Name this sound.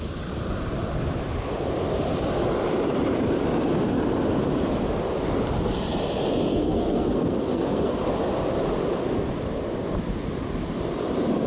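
ocean surf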